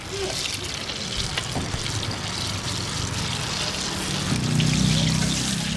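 Banana fritters sizzling as they deep-fry in hot oil, a steady hiss. Under it a low hum grows louder about two-thirds of the way through.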